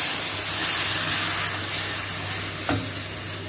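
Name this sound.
frying batter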